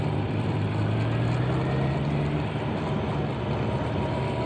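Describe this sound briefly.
Two Kawasaki 900 cc inline-four motorcycles, a GPZ900R Ninja and a ZL900 Eliminator, running together at road speed with a loud exhaust note.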